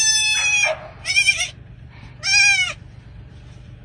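Newborn goat kid bleating three times in a high, thin voice: one long call, then two shorter ones.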